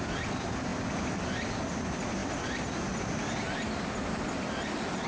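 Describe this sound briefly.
Insects calling outdoors.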